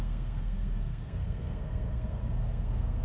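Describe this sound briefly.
Inside a MAN Lion's City city bus on the move.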